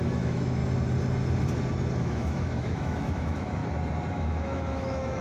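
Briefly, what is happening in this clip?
Inside a moving VDL DB250 double-decker bus: low diesel engine drone and road noise.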